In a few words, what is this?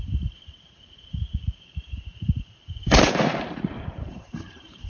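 revolver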